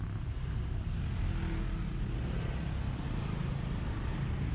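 Motorcycle engines running at low speed in dense, slow-moving traffic, a steady low rumble with no single event standing out.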